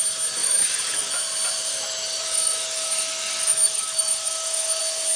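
Vacuum cleaner running steadily: an even motor whine over rushing air.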